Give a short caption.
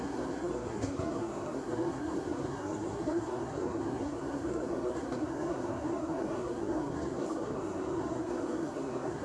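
A JR 103-series electric train standing at the platform, its onboard equipment humming steadily with one strong, even tone. A few faint, short high ticks come now and then.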